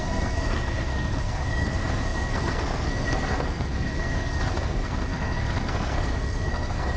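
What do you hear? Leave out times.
Helicopter running steadily in flight, heard from inside the cabin with the doors off: a heavy, even low rumble of rotor and engine with a steady high whine on top.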